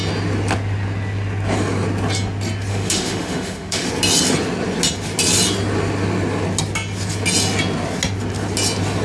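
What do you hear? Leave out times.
Metal tongs clinking and scraping against a tawa and a gas stove's grate as a roti is turned and puffed over the flame. The clicks come irregularly over a steady low hum.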